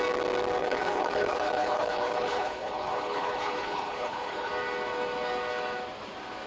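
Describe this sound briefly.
CSX freight locomotive's air horn sounding a chord.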